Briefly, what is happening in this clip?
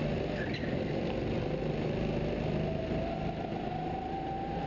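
Go-kart engine heard from the kart itself, running hard with its pitch climbing slowly and steadily as it accelerates.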